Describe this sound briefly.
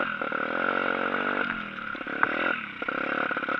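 Dirt bike engine revving up and down as it is ridden over snow, with occasional knocks.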